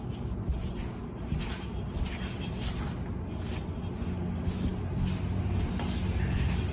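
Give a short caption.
Silicone spatula scraping and folding thick cookie dough against a stainless steel mixing bowl: faint, irregular rubbing and scraping strokes with a few sharper clicks. This is flour and cocoa being worked into creamed butter and sugar for red velvet cookie dough.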